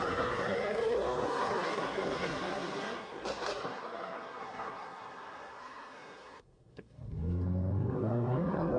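Mercedes-AMG GT63 S 4-Door Coupé's twin-turbo V8 accelerating hard in Sport Plus: the exhaust rises in pitch and fades as the car pulls away, with a couple of sharp cracks about three and a half seconds in. After a brief drop around seven seconds in, the engine revs up again, louder and deeper, heard from inside the cabin.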